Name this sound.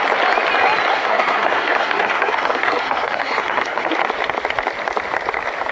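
crowd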